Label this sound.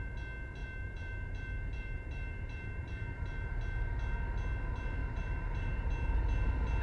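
crossing bell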